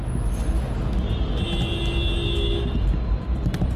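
A few faint clicks of computer keys and mouse as a command is copied and pasted, over a low background hum, with a faint high steady tone through the middle.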